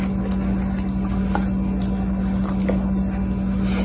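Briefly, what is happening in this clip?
Basset hound licking and smacking its lips on peanut butter: faint, scattered wet clicks of tongue and jaws.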